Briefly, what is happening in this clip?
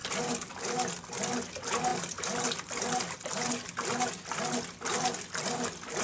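Consul CWB09AB top-load washing machine agitating in an empty drum with only a low level of water.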